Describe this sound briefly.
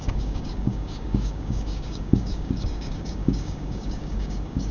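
Marker pen writing on a whiteboard: faint scratchy strokes.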